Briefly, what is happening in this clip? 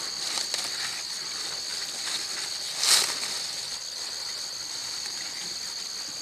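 Insects chirring steadily in two high-pitched bands throughout.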